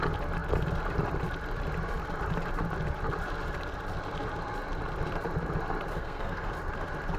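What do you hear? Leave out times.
Mountain bike rolling over a dirt and gravel track: steady tyre rumble and rattle with wind buffeting the camera microphone, and a few sharp clicks from the bike.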